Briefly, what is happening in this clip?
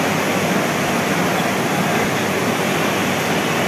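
Steady rushing background noise of a railway platform beside a standing passenger train, with no clear single event or rhythm.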